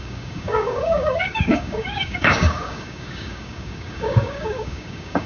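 Siamese kitten meowing in several short, wavering calls, in two runs with a gap between them. A single sharp knock comes about two seconds in, with a few fainter taps.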